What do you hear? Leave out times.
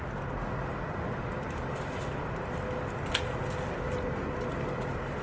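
Steady low hum of city traffic.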